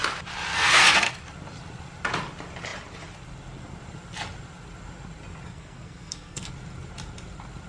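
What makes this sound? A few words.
pot of water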